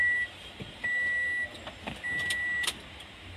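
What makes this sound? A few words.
car warning chime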